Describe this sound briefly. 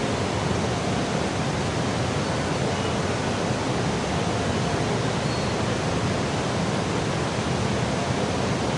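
Steady rushing hiss of a robotic car-body paint spray booth, its air flow and spray guns running without a break.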